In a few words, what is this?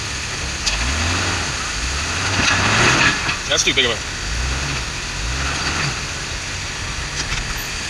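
vehicle engine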